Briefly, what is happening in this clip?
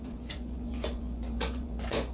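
A tarot deck being shuffled by hand: a faint, irregular run of card clicks.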